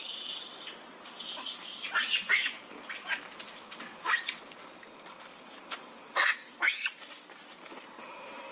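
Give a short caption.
Baby macaque crying.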